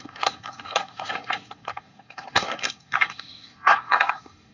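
Light plastic clicks and rattles as a robot vacuum's battery pack is handled and fitted back into its plastic battery compartment, with a couple of louder clacks about three and a half seconds in.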